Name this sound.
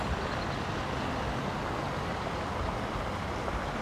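outdoor ambience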